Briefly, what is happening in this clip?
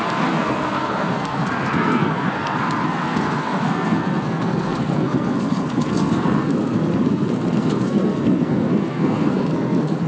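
Bicycle ridden fast over a rough dirt woodland track: steady rushing noise of tyres on the uneven surface, with small rattles and clicks from the bike.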